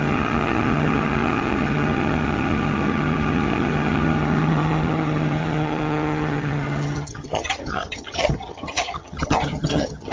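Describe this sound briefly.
Outboard motor running steadily at speed.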